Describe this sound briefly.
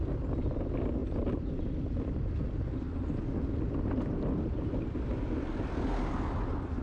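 Wind rushing over a GoPro Hero 9's microphone while riding a road bike, with steady rumble from the tyres on the road.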